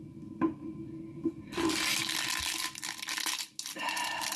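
A small plastic blind bag crinkling and tearing as it is pulled open by hand, starting about one and a half seconds in after a single light click.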